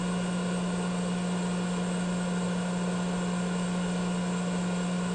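Steady low electrical hum at one pitch over an even background hiss. No wire snips stand out above it.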